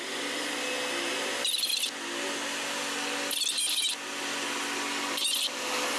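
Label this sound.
ship engine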